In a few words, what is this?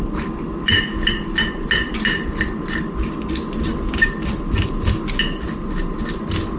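fork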